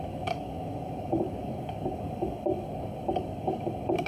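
A small screwdriver working the casing screws of a MikroTik RouterBOARD, giving short, irregular light clicks and ticks of metal on metal.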